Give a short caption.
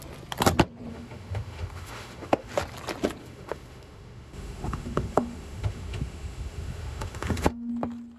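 A car tyre rolling slowly over objects and crushing them.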